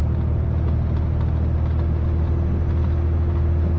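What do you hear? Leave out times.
Inside a city transit bus cruising at highway speed: steady engine drone and road rumble.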